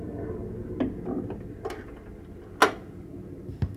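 A vinyl LP spinning on a turntable: a few sharp clicks and pops over a low steady hum, the loudest about three seconds in, typical of the stylus riding the record's surface.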